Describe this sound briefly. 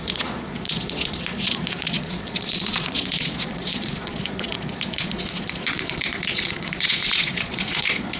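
Crinkly foil lollipop wrapper being snipped with scissors and peeled off by hand.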